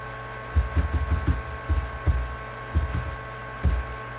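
Irregular low, dull thumps, about one or two a second, over a steady high-pitched electrical whine.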